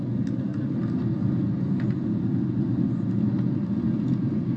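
Jet airliner cabin noise heard at a window seat: a loud, steady low rumble of the engines and airflow, with a few faint ticks.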